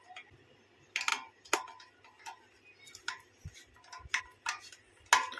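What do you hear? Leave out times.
Irregular light metallic clicks and taps from a ceiling fan motor housing being handled and turned by hand.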